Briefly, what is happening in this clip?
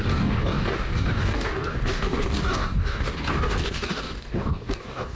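Mountain bike riding down a dirt and rock trail: knobby tyres rumbling and scraping over the ground, with the bike rattling and knocking over the bumps throughout.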